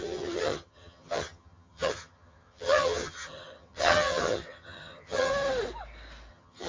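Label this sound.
hamster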